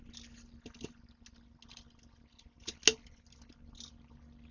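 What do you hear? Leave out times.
Scattered clicks and knocks of hard plastic parts being handled and screwed together as a PlayStation 4 power supply is closed up with a small screwdriver and set into the console's chassis.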